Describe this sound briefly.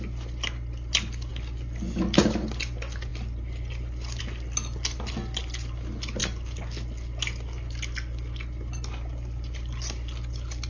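Metal chopsticks and dishes clicking and clattering at a meal table, over a steady low hum.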